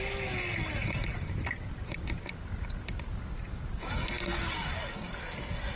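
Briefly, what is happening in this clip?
Water splashing and rushing along the hull of a radio-controlled model sailboat under way in choppy water.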